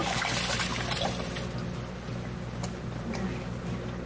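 Blended peanut sauce for Madura satay sizzling and bubbling in a wok as it is fried again, with a few short scrapes of the spatula against the metal. A steady low hum runs underneath.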